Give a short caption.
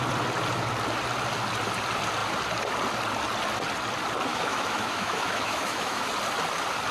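Shallow creek running steadily over a riffle.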